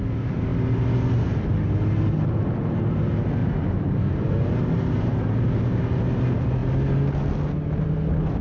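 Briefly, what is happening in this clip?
Snowmobile engine running steadily under way.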